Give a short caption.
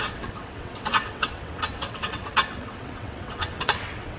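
Irregular sharp clicks and taps of hand tools on the metal bolts and porcelain of a toilet tank as the tank-to-bowl bolts are tightened, some coming in quick clusters.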